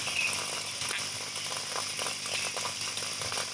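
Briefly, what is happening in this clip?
Evening outdoor ambience: a steady high hiss and a low steady hum.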